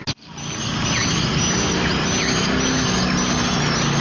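Rural outdoor ambience: a high, short chirping call repeated about twice a second, over a low steady hum. The sound drops out for a moment near the start.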